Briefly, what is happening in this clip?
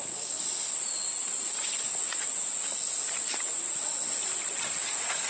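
Steady high-pitched insect drone.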